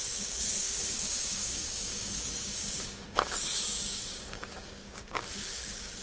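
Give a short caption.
Air hissing out of an inflatable travel pillow's valve as the pillow is pressed and rolled flat.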